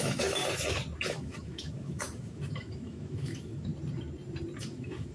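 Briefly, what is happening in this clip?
Metal spoon and fork clinking and scraping against a ceramic bowl while noodles are eaten, in scattered irregular clicks.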